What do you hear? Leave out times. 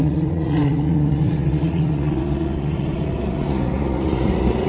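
Car engines at full throttle on a highway, heard from inside a following car.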